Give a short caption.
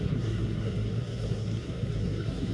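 Tractor diesel engine running steadily as it pulls a rotary hay tedder working through cut grass.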